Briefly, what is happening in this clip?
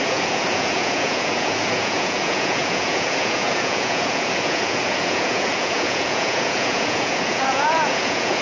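Shallow river rushing steadily over rocks and rapids.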